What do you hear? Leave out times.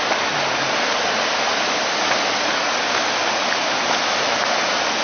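Steady rush of a waterfall and its stream, an even unbroken roar of falling water.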